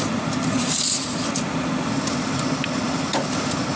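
Foil pans being set down on a pellet grill's metal grates: a few light clinks and a brief rustle of foil about a second in, over a steady low rumble.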